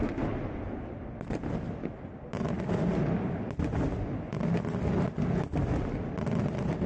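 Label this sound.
fireworks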